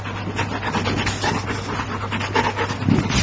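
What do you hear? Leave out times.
A chocolate Labrador and a yellow Labrador puppy play-fighting on a leather sofa: faint panting with scuffling and rustling against the leather.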